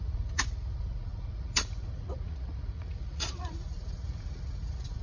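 A handful of sharp metallic clicks, about four spread a second or so apart, as a folding camp-stove toaster is opened and its metal parts snap into place, over a steady low rumble.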